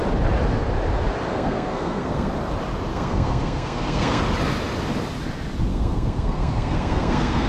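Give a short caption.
Ocean surf breaking and washing up a sand beach, with wind buffeting the microphone.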